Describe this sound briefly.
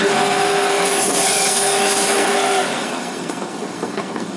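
Taiwanese plastic wardrobe doors and drawers being worked by hand. A few light knocks and clicks come first.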